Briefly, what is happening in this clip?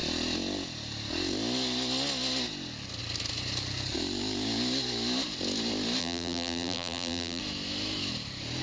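KTM 450 four-stroke single-cylinder dirt bike engine revving hard and easing off over and over as the rider works the throttle along a trail.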